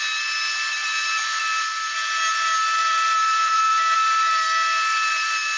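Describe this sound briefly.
Trim router on a Shapeoko XXL CNC cutting half-inch MDO plywood with a 1/8-inch single-flute bit, a steady high-pitched whine over the hiss of a wet vacuum sucking up the chips at the bit.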